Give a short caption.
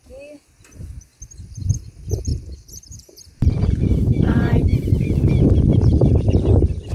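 A few soft, quiet rustles.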